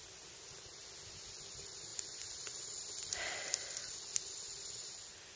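Campfire burning with a steady soft hiss and a few sharp crackles.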